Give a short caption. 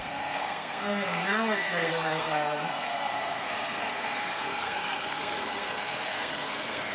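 Handheld hair dryer running steadily, a constant high whine over the rush of air, as it blows wet acrylic paint across a canvas.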